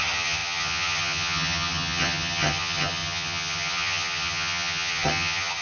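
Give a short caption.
Ginger-garlic-onion masala paste sizzling steadily as it fries in oil in a kadai, stirred with a spatula that scrapes and taps the pan now and then. The masala is being fried down until the oil separates.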